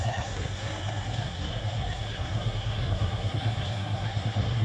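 Diesel locomotive's engine running as the train approaches, a steady low rumble that grows slowly louder.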